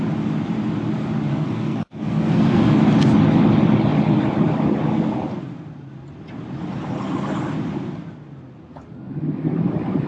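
Caterpillar 535 skidder's diesel engine running as the machine drives along a dirt trail, its sound swelling and easing off several times. The sound cuts out for an instant about two seconds in, then comes back louder.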